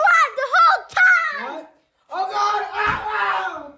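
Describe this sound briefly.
Young voices yelling and screaming in wordless, high-pitched bursts.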